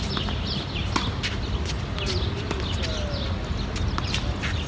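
Tennis racket hitting the ball during a rally: sharp pops, the loudest about a second in and another near the end, with fainter hits between.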